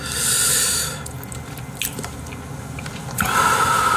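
A person chewing and slurping Chapagetti noodles close to the microphone, with two drawn-out noisy stretches about a second long, one near the start and one near the end, and a single click in between.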